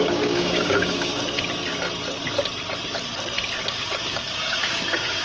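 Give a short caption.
Water running from a tap into a porcelain sink while hands are rinsed under it, with small splashes throughout. A brief loud orchestral chord cuts off just as it begins.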